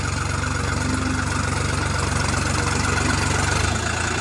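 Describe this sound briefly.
A New Holland tractor's diesel engine running steadily as it pulls a cultivator between rows of cotton.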